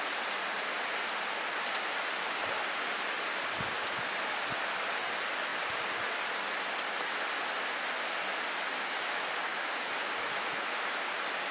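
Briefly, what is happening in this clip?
Steady, even outdoor rushing noise.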